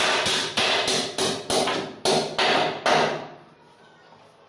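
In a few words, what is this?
hammer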